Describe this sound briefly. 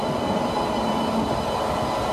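A WAP-7 electric locomotive's horn sounds one steady note: a short toot.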